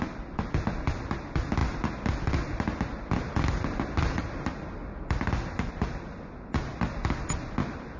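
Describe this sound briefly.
Fireworks display.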